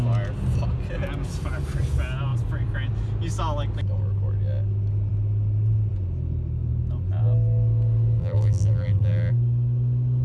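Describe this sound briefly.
BMW 335i's twin-turbo N54 inline-six with upgraded 19T turbos, heard from inside the cabin while driving, mostly running at low revs.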